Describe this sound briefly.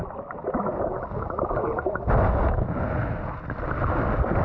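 Muffled underwater sound picked up through an action camera's waterproof housing: water sloshing and bubbling.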